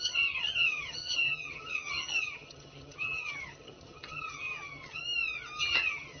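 Newborn kittens mewing over and over: thin, high cries that rise and fall in pitch, one or two a second, with two voices overlapping now and then.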